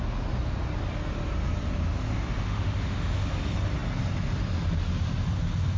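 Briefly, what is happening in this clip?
Steady low outdoor rumble with a hiss over it and no distinct events, the kind made by distant road traffic or wind on the microphone.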